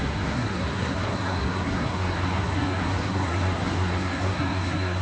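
Biomass gasifier burner on a steam boiler running with its centrifugal blower fan: a steady, loud noise with a low hum and a faint high tone.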